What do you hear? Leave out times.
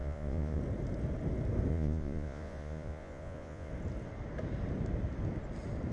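Steady wind rush buffeting the microphone of a handlebar-mounted camera while a bicycle rides along a city road, with road and traffic noise beneath.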